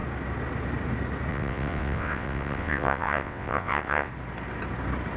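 Tata Hitachi EX110 excavator's diesel engine running steadily as the machine works its way off a truck's trailer, with a few short, sharp higher-pitched sounds about two and a half to three and a half seconds in.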